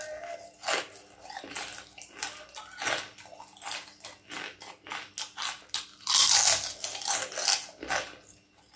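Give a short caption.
A person biting into and chewing crispy fried wontons.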